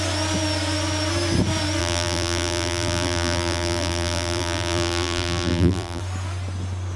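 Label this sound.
drone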